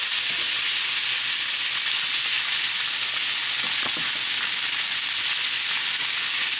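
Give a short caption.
Seasoned lamb chops frying in hot olive oil in a cast iron skillet.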